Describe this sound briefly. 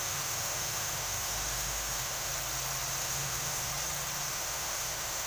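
Food frying in a pan: a steady sizzle.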